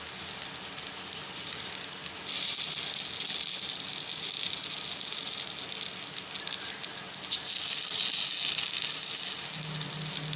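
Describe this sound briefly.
Kuzhi paniyaram batter sizzling and crackling in hot oil in the cavities of a paniyaram pan, as the half-cooked balls are turned over with a wooden skewer.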